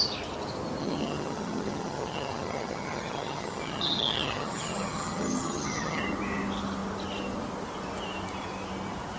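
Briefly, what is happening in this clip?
Songbirds singing.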